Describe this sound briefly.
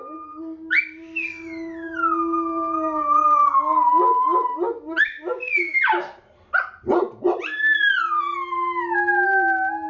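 Dogs howling, long overlapping howls.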